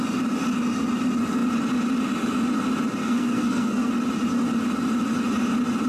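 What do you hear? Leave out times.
Diesel-fuelled foundry furnace burner running with its electric blower: a steady drone with a higher whine on top.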